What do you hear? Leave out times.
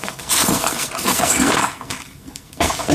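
Cardboard box and polystyrene foam packing scraping and rustling as a sewing machine is pulled out of its carton, with plastic wrap crinkling.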